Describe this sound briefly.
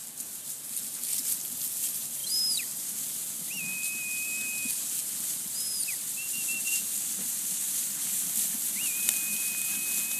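Sheepdog handler's whistle commands during sheep herding: a series of about six whistles, short up-and-down swept notes and steady held notes.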